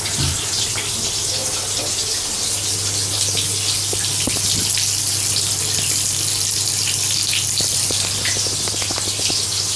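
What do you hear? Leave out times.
Water running from a bath tap into the tub, with a few small drips and clicks, over a steady low hum.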